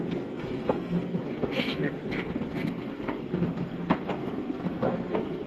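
Dairy milking-shed machinery running steadily, with scattered clicks and clanks.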